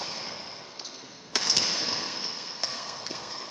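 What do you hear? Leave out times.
Badminton rackets striking a shuttlecock back and forth in a doubles rally.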